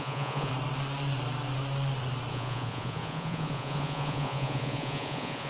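Quadcopter propellers buzzing steadily as the quad hovers and is pushed into place by hand. The hum grows somewhat fainter near the end.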